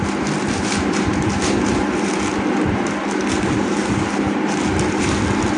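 Plastic courier mailer bag crinkling and tearing in short, irregular rustles as it is pulled open by hand, over a steady background hum.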